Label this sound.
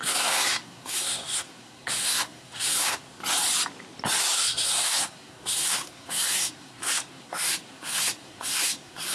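paintbrush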